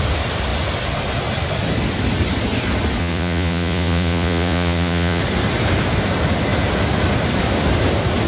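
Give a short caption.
Steady rushing of a tiered waterfall and its fast river: an even hiss of falling water that holds level throughout.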